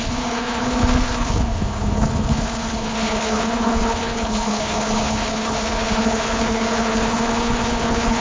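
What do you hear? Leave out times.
Quadcopter's electric motors and propellers whining close to the onboard camera. The pitch holds steady for long stretches and wavers up and down a few times as the throttle changes, over a low rumble on the microphone.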